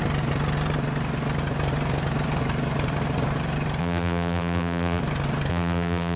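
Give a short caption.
The engine of a pompong, a small wooden river motorboat, running steadily under way with a constant low drone.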